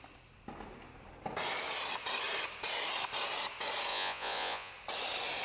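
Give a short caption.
Compressed-air undercoating gun spraying rubber-based anti-gravel coating from a screw-on can.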